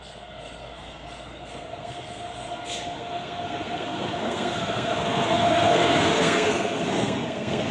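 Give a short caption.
Express passenger train with LHB coaches approaching and running through a station at speed. A rising rumble and a long horn tone come as it nears.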